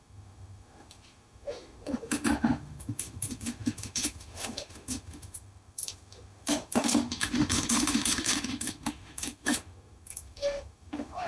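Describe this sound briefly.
Small screwdriver taking out the screws that hold a laptop's screen: scattered clicks, scrapes and light taps of the tool and screws on the laptop, coming in short bursts with pauses between them.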